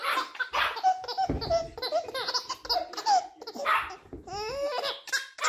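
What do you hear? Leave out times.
A baby laughing, mixed with adult laughter and a dog barking, in bursts through most of the clip.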